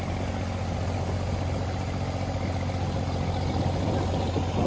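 Diesel engine of a wooden abra water taxi running steadily at a low, even pitch as the boat passes close and moves away. The low end turns rougher near the end.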